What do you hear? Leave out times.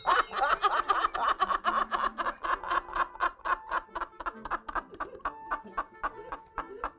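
Two men laughing hard, a long run of quick, cackling ha-ha-ha pulses.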